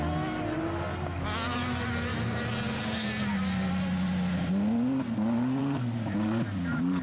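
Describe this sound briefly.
Several autocross buggy engines racing on a dirt track, their pitch rising and falling over and over as they accelerate, shift and lift for corners.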